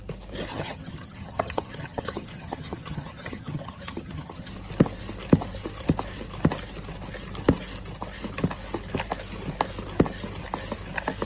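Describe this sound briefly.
Wire whisk beating thick cake batter in a plastic bowl, its wires clicking and tapping against the sides in quick irregular strokes.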